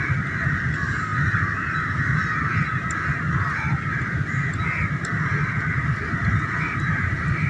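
A steady background chorus of animal calls, unbroken throughout and slightly wavering, over a low rumble.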